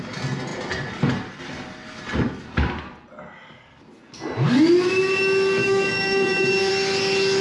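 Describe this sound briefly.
Knocks and scraping as a ceramic toilet pan is pulled away from the wall.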